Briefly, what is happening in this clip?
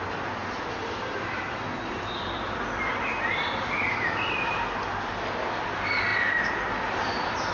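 Small birds chirping in short, scattered calls over a steady low background rumble.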